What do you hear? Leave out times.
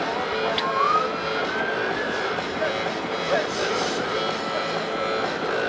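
Open-air sound of a rugby match heard from the stands: distant voices of players and spectators calling out over a steady rushing background noise.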